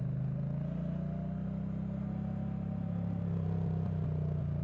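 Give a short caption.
Triumph Bonneville T100 parallel-twin engine and exhaust heard from on board while riding, its note repeatedly climbing and falling as the bike accelerates and slows.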